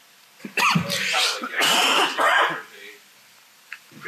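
A man coughing, a short fit of about three loud coughs starting about a second in, from being unwell with a cold.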